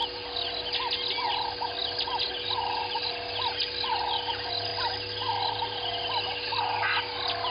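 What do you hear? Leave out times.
Outdoor bird chorus.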